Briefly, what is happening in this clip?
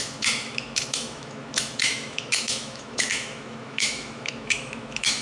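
Metal slider fidget toy with a stainless-steel Gatling-style barrel, clicking as it is slid back and forth.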